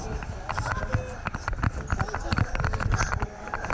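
Irregular thumps and knocks from bouncing on a trampoline, with a body-worn camera jolted on each landing, over voices in the background.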